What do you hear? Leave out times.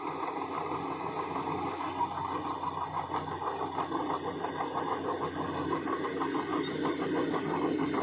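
Heavy construction machinery working: steady engine and mechanical running noise.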